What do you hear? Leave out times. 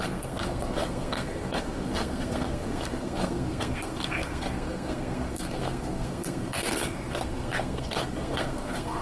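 Raw carrot being bitten and chewed close to the microphone: irregular crisp crunching clicks.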